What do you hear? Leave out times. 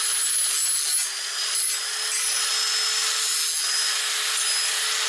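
Corded electric angle grinder with a metal-grinding disc running continuously against steel, rounding off the sharp corners of a tractor drawbar piece: a steady grinding noise over the motor's whine, its pitch sagging slightly now and then as it is pressed harder.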